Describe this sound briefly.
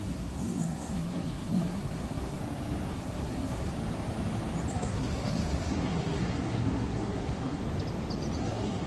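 Steady rushing of a large waterfall and whitewater pouring through a narrow rock gorge, with a few faint bird chirps now and then.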